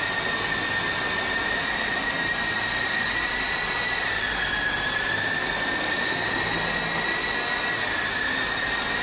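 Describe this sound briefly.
Syma S009 RC toy helicopter's small electric motors and rotors whining steadily at a high pitch over a steady hiss.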